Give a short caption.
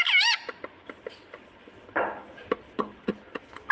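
Indian ringneck parakeets calling.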